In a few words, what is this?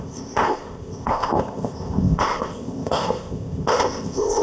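hammer on rock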